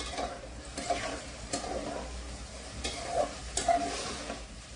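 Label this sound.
frying rice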